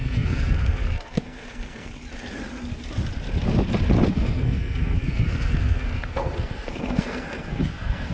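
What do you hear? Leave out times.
Wind buffeting the microphone and knobby tyres rumbling over a dirt singletrack on a Specialized Stumpjumper mountain bike, swelling and easing several times.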